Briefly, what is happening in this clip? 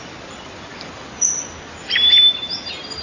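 Birdsong: birds chirping and whistling.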